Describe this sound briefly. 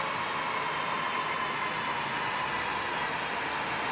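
Steady rushing of a chassis-dyno cooling blower aimed at the car, with a faint whine that slowly falls in pitch.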